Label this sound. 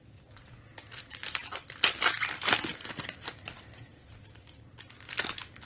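card pack wrapper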